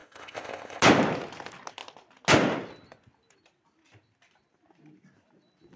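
Two loud bangs about a second and a half apart, each dying away in under a second, of the kind made by celebratory gunfire or firecrackers.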